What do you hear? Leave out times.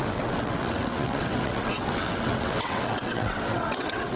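Steady noise of a busy ramen stall: gas burners running under aluminium pots, with background chatter and a few light clinks of metal tongs and a spatula against the pots.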